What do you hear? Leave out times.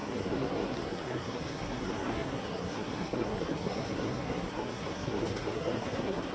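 Steady rushing noise of wind and distant river water rising from the gorge below, even and unbroken, with a few faint clicks.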